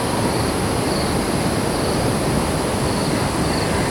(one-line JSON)
{"title": "Taomi Ln., Puli Township, 埔里鎮桃米里 - In the morning", "date": "2015-08-13 05:49:00", "description": "Beside farmland, Cicada sounds, Birds singing, Insects sounds, The sound of water streams\nZoom H2n MS+XY", "latitude": "23.94", "longitude": "120.94", "altitude": "452", "timezone": "Asia/Taipei"}